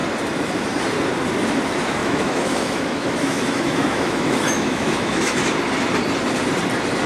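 Empty steel wagons of a freight train rolling past: a steady noise of wheels on rail, with a brief high squeak about four and a half seconds in.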